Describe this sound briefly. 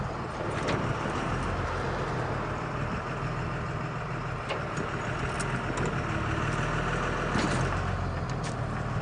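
Drill rig's engine running steadily.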